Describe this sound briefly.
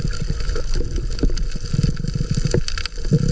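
Underwater rumble and gurgle of water moving against a camera as a spearfisher swims over a reef.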